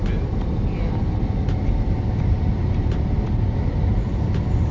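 Steady low drone of a semi-truck's engine and tyres at highway speed, heard inside the cab, with a few faint ticks and rattles.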